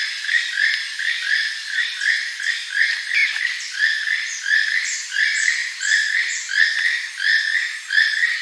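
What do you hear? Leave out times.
Keel-billed toucan calling.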